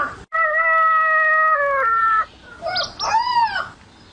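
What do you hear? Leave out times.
Dogs howling in a run of short clips, with pitched calls that rise and fall.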